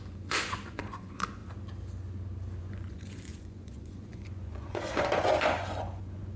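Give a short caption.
A plastic heart-shaped case clicking and snapping as it is opened.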